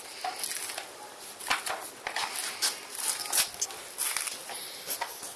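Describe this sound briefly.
Two dogs scuffling at play on a tiled floor: a dense run of irregular clicks and scrapes from claws and paws on the tiles.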